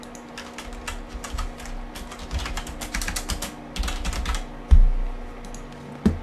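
Typing on a computer keyboard: a run of quick key clicks, then a louder thump about four and a half seconds in and a shorter one near the end.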